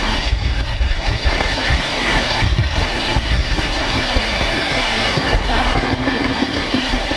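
Train wheel rolling on the rail at speed, heard close up beside the wheel: a loud, steady rumble of wheel-on-rail running noise.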